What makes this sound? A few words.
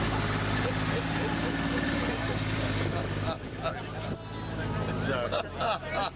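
quad bike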